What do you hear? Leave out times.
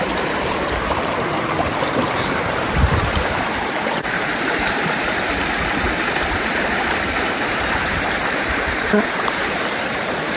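Shallow spring creek running over a stony riffle, a steady burbling rush of water, with a few brief knocks along the way.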